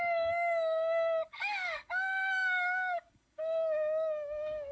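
A woman wailing in long, drawn-out cries: three held notes of over a second each, with a short gliding sob between the first two and a wavering last cry.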